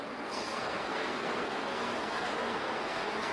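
Chalk writing on a blackboard: a steady scratching hiss with a few faint taps as the strokes are made.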